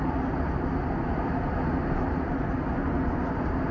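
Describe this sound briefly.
Steady cabin noise of an Airbus A321 in cruise: the even rush of airflow and jet engines heard inside the cabin, with a low steady hum.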